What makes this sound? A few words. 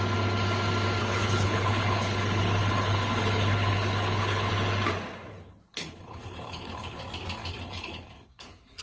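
milling machine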